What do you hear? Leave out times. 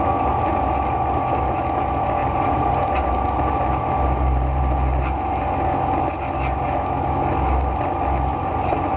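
ATV (quad bike) engine running steadily at riding speed, a constant drone with a heavy low rumble beneath it.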